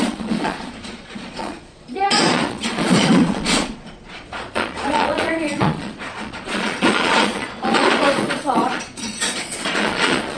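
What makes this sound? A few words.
parts bin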